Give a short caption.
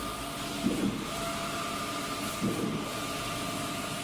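Large-format inkjet printer printing a banner, its print-head carriage sweeping back and forth over a steady mechanical hum.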